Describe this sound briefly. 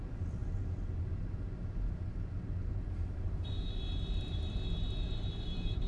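Car driving in slow traffic heard from inside the cabin: a steady low engine and road rumble. Several times a high, rapidly pulsing buzz cuts in over it.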